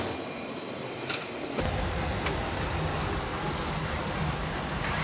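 A few light clicks and rustles, then, from about two seconds in, the steady low hum of an airliner cockpit on the ground with its ventilation and systems running; a faint steady whine joins near the end.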